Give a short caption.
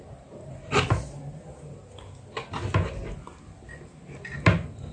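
Hands handling a homemade plastic water-jug incubator while setting eggs inside: scattered soft knocks and rustles of plastic and cloth.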